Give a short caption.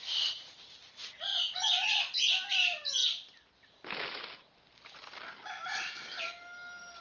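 Roosters crowing.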